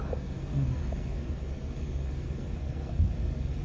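Large multirotor agricultural spraying drone hovering, its rotors heard as a steady low rumble, with a brief bump about three seconds in.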